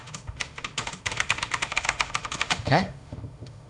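Fast typing on a computer keyboard: a quick run of keystrokes that stops about three quarters of the way through.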